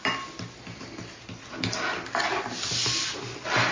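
Glue-and-borax slime being stirred in glass bowls with a plastic spoon and a stick, wet rubbing and scraping as the activator is mixed in. A sharp tap comes a quarter second in, and the stirring grows louder from about two seconds in.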